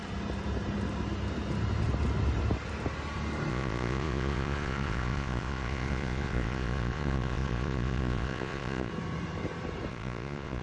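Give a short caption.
Can-Am Maverick XMR Turbo side-by-side's turbocharged three-cylinder engine running as it drives along a gravel road, heard from the open cab. Pitch and loudness rise and fall with the throttle.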